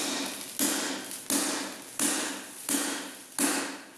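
Hand hammer striking a hot punch held in a tong-style holder, driving it into a red-hot square steel bar on the anvil. There are seven evenly spaced blows, about one every 0.7 seconds, each a sharp metallic strike that rings away briefly.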